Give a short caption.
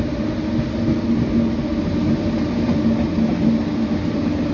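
MTR mid-life refurbished (MLR) electric multiple unit rolling slowly past on the rails.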